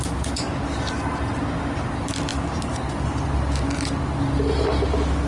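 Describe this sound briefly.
Sugar snap pea pods being snapped at the ends and their strings pulled off by hand: scattered small crisp clicks and snaps.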